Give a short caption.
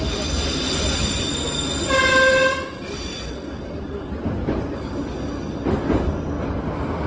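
Moscow Metro retro train running at speed, its wheels squealing in a high ring for much of the time.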